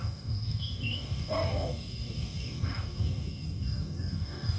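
Outdoor ambience: a steady high insect drone over a low wind rumble, with a short falling bird chirp a little under a second in and a brief animal call about one and a half seconds in.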